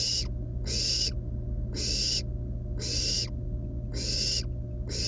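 Barn owl nestling giving its rasping, hiss-like begging call (the 'snore' of barn owl chicks), repeated about once a second, over a steady low hum.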